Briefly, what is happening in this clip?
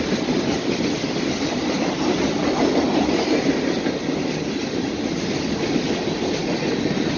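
Freight train cars rolling past, steel wheels clicking over the rail joints.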